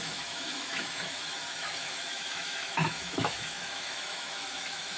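Kitchen tap water running steadily into a sink during washing-up, with a sharp knock of crockery or a pot about three seconds in and a lighter one just after.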